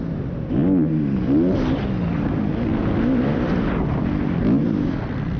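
Motocross dirt bike engine heard close from onboard, revving up and falling back again and again as the throttle is opened and closed through the turns, with a sharp rise in revs about a second in and again near the end.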